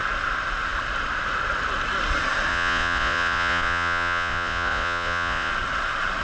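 Steady rush of river water running through small rapids around an inflatable raft.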